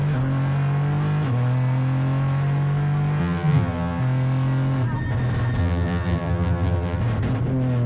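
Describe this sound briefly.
Opel Corsa Rally4's turbocharged three-cylinder engine under hard acceleration, heard inside the cabin. Its pitch climbs and drops back sharply at each of several upshifts.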